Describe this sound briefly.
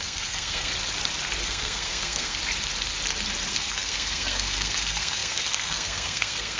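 Chopped meat sizzling and crackling steadily in a frying pan over a portable gas camping stove.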